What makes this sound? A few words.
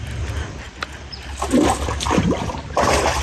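fish splash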